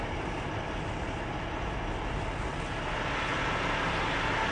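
Semi truck's diesel engine running at low speed as the rig creeps forward, heard from inside the cab: a steady low rumble with a hiss that grows a little louder about halfway through.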